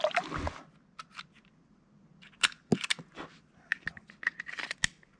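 Water splashing briefly at the start, then a handgun being handled: a string of sharp, separate mechanical clicks over about two and a half seconds.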